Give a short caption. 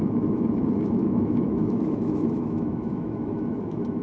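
Cabin noise of a Boeing 737-800 taxiing on the ground with its CFM56-7B engines at idle.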